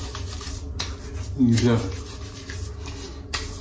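Wet hands rubbing over a bearded face, a soft steady rubbing hiss, as the face is wetted with the soap's soaking water before lathering. A brief voiced grunt sounds near the middle.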